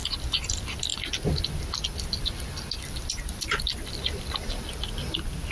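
A kitten eating a mouse: faint, irregular small mouth clicks as it chews and licks up the mouse's blood from the floor.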